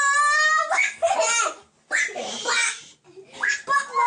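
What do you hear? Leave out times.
Young children squealing and laughing in high-pitched, wordless cries.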